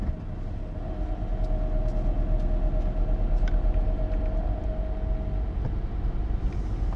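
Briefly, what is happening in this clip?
Car engine and road rumble heard from inside the cabin as the vehicle pulls away and gathers speed.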